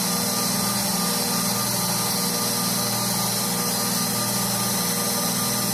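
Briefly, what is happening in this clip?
Belt grinder running steadily, its motor humming, while a steel knife blade is ground against the moving belt on the contact wheel.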